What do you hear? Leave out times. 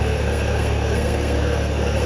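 Pan of ramen broth simmering on a camping stove: a steady hiss with bubbling over a constant low hum that does not change.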